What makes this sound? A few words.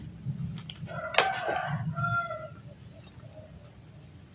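chicken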